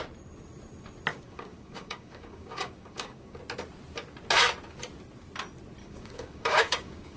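A Phillips screwdriver working the screws out of a 3-pole IEC draw-out circuit breaker's front cover: scattered irregular clicks, with two longer, louder scrapes, one about halfway and one near the end.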